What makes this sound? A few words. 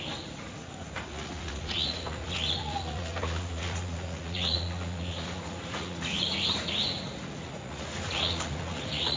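animal call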